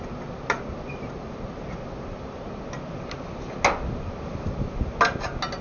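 A few scattered sharp clicks and taps from small parts and tools being handled, the loudest about four seconds in and a quick run of them near the end.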